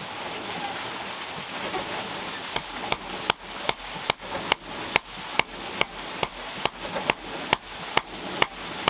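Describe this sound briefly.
A hand hammer striking a red-hot iron rod laid on a flat stone anvil, drawing it out into a nail.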